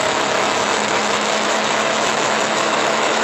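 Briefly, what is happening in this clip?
Motorcycle engine running on the move, with a steady rush of wind and road noise over the microphone and a whine that slides down in pitch now and then.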